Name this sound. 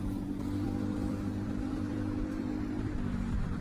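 scooter engine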